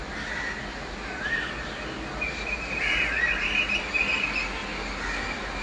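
Birds calling in the morning: short wavy whistled notes, with a denser run of calls in the middle, over a steady low background hum.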